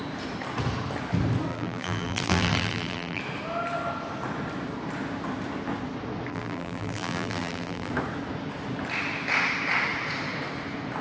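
Table tennis balls clicking off bats and tables in a large hall, an irregular run of short sharp ticks. A few brief high squeaks are mixed in.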